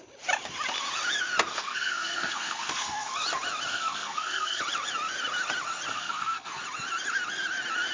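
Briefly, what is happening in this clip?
Electric motor and gear whine of a radio-controlled scale rock-crawler truck working over rocks, its pitch rising and falling with the throttle.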